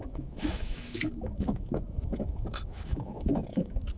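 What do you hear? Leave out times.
Scattered clinks and scrapes of metal spoons on china plates as people eat, over a steady low rumble.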